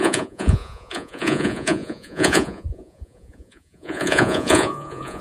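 VHS cassette pushed into a combination DVD/VHS recorder, its tape-loading mechanism drawing it in with a run of clicks and clunks, then a faint steady whine near the end as the machine takes up the tape.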